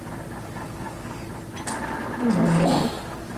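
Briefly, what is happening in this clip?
A home ventilator cycling.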